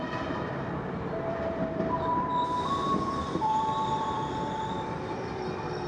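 KRL Commuterline electric train entering the station, with a steady rumble of wheels on rail. Several held high tones step from one pitch to another as it goes.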